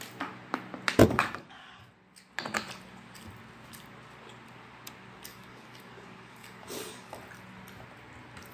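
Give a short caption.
Drinking and handling a plastic water bottle: a run of sharp clicks and crackles.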